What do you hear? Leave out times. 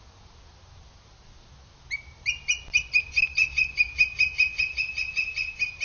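Booted eagle calling.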